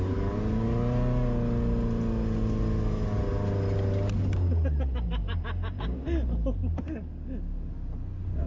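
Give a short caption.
Suzuki Jimny off-road 4x4's engine heard from inside the cabin, running hard at low speed up an uphill obstacle, its revs repeatedly rising and falling.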